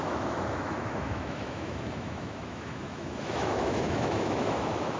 Felixstowe beach waves very close spray stereo
Field recording of waves breaking on Felixstowe Beach in Suffolk, England. Recorded using a stereo microphone and Zoom H4 recorder close to the water to try and capture the spray from the waves. Wind shield was used but a little bit of wind exists on the recording with a HPF used to minimise rumble.
Beach, England, Felixstowe, Field-Recording, nature, north-sea, Ocean, Sea, spray, Stereo, Suffolk, Summer, Water, Waves, wind